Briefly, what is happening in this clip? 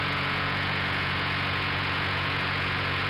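Motorcycle engine running at a steady cruising speed, its drone holding one pitch throughout, with a constant rush of wind and road noise over it.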